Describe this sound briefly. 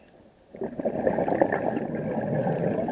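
Scuba diver's breathing through a regulator underwater.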